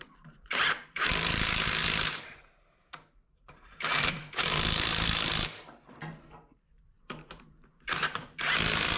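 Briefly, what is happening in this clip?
Impact wrench tightening bolts.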